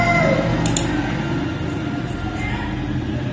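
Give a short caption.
A few sharp computer mouse clicks.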